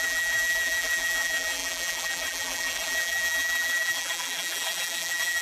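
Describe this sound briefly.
Electric drill spinning a Ford 400 V8's oil pump through the distributor hole to prime the rebuilt engine's oil system. It starts at once.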